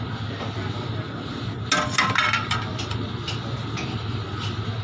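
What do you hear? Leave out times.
A steady low hum in a kitchen.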